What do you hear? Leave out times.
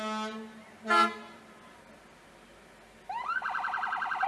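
Two short horn blasts from an emergency vehicle.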